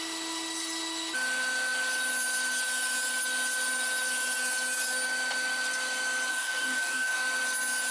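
Table saw running steadily as plywood drawer parts are crosscut on a panel sled. The hum shifts to a different steady pitch about one and a half seconds in.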